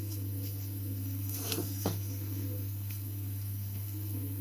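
A steady low hum under a few faint taps and scrapes of hands working the covering film on a balsa model wing, the clearest about one and a half seconds in and again near the end.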